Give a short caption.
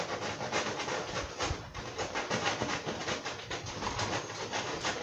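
Bristle brush scrubbing oil paint onto a canvas in a rapid, continuous run of short scratchy strokes, working light paint into the background to make a haze of mist.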